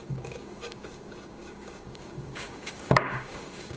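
Steel parts of a Savage 64F rifle being handled and fitted together: faint rubbing and small ticks, with one sharp metallic click just before three seconds in as the front action post and barrel are set in place.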